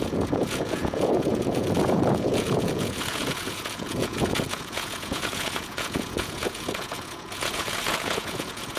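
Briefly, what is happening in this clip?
Wind rushing over the microphone of a camera on a moving bicycle, mixed with the rumble of passing motor traffic.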